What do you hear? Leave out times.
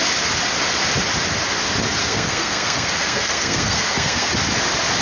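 Floodwater rushing and splashing around a train moving through water that covers the tracks, a steady watery rush.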